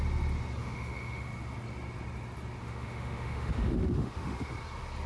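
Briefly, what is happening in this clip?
Carrier central air-conditioner outdoor condensing units running: a steady compressor and condenser-fan hum with a thin, steady high tone over it, and several brief rumbles now and then.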